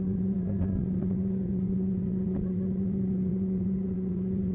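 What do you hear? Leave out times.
Speedboat engine running with a steady drone as the open boat moves across the water, with wind and water rushing past.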